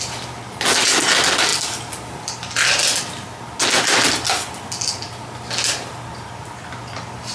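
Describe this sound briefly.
Dry cat kibble rattling and its bag crinkling as the food is scooped out with a spoon and tipped into a bowl, in several short bursts.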